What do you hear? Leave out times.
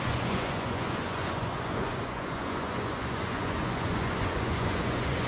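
Steady rushing noise of wind and sea waves, with no distinct events.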